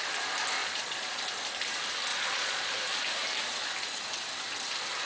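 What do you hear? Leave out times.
1948 Cameron Jet-Agitated countertop dishwasher running its wash: water from the sprayer in the lid hisses and splashes steadily over the dishes as the jets spin the basket.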